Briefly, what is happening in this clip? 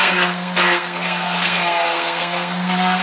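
Orbital sander running against weathered wood, a steady motor whine over the hiss of sandpaper rubbing the surface as old flaking glaze is sanded off.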